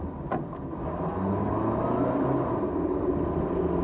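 Engine and road noise of a car heard from inside its cabin while driving slowly, the engine pitch rising as it speeds up from about a second in, then holding steady. A single sharp click sounds about half a second in.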